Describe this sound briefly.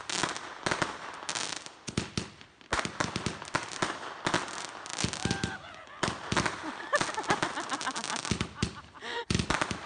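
Consumer fireworks barrage firing from the ground: a rapid, unbroken string of launch pops, bangs and crackling bursts.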